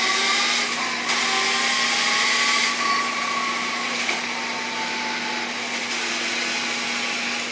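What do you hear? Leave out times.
2016 Victory Empulse TT electric motorcycle's motor and drivetrain whining on a chassis dyno: a few short rises in pitch.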